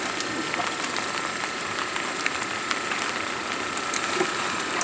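Steady rain falling on the river and the boat: an even hiss with a few faint drop ticks scattered through it.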